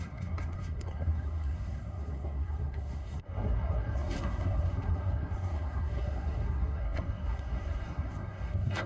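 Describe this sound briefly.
Small metal clicks and clinks of a sway bar end link's washer, nut and threaded stud being handled and fitted by hand, scattered through a steady low background rumble. The last clicks come from a ratchet and wrench being set on the link's nut.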